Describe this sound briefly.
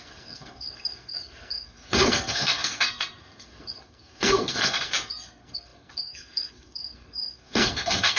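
Boxing gloves punching a hanging vinyl punching bag.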